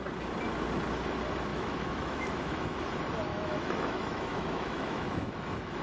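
A vehicle engine running steadily under an even rushing noise, cutting in abruptly just after the start.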